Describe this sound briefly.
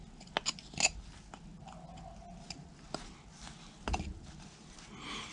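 Carving knife cutting into a basswood block by hand: a string of small, crisp cuts and snaps at irregular moments as chips come away.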